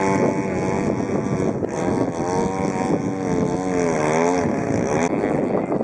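Mintor twin-cylinder engine of a radio-controlled Extra aerobatic model plane running in flight. Its pitch holds steady at first, then wavers up and down as the plane manoeuvres.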